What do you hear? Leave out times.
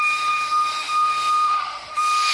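The EIR 21 steam locomotive's whistle blows one long, steady high note.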